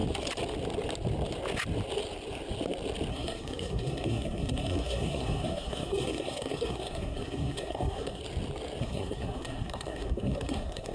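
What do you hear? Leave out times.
Mountain bike riding fast over a dirt track and forest trail: wind rushing on the microphone and tyres rumbling, with a few sharp clicks and rattles from the bike.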